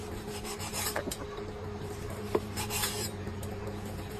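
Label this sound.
food handling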